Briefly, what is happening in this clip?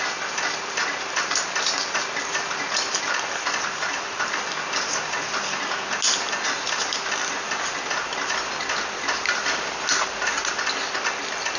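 Small plastic clicks and taps as the shell, motor and parts of a toy vibrating massager are handled and fitted back together.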